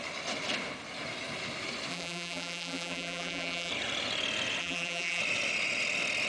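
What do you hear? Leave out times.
Dump truck driving past.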